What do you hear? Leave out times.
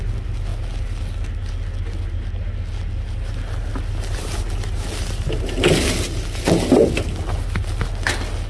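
Junk being handled and shifted in a dumpster.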